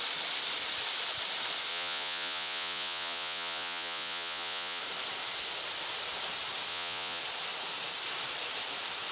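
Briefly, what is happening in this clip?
Small waterfall splashing over rocks into a shallow pool: a steady rush of falling water.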